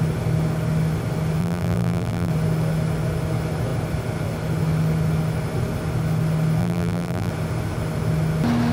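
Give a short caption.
Two Corsair LL RGB case fans running at 1000 RPM with a faint, steady hum and rush of air.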